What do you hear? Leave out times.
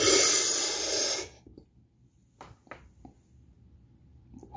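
Two heavy breaths after a set of push-ups.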